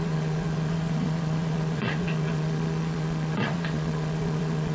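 Two sharp snaps of a staple gun fastening fiberglass insulation batts to wall framing, about a second and a half apart, over a steady low hum.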